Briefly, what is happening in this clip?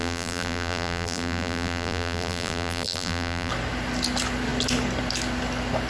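A person eating instant ramyun noodles.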